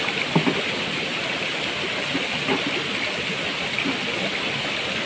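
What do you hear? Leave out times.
Shallow mountain stream running over rocks, a steady rushing of water.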